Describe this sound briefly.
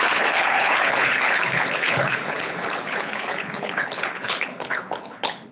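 Audience applauding in a large hall.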